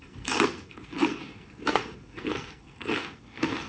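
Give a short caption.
Doritos tortilla chips, Tangy Pickle and Cool Ranch, being chewed with the mouth closed.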